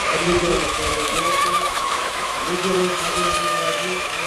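Racing radio-controlled hydroplane boats' engines running flat out, a steady high whine whose pitch dips and rises as the boats run the course.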